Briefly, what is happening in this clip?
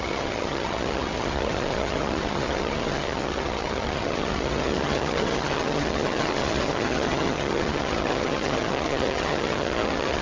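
Sea waves washing onto a stony shore.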